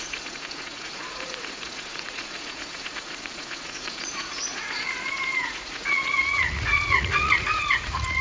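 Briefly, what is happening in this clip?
Ripe banana fritters sizzling in hot oil in a frying pan: a steady fine crackle.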